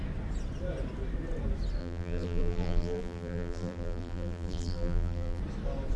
Mogan, Gran Canaria, soundscape from a roof
Las Palmas, Spain, 28 January 2017